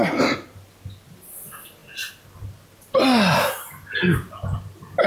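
A man grunting with hard, falling-pitch exhalations three times, at the start, about three seconds in and about five seconds in, with quieter breaths between, as he strains through reps on a heavy leg machine.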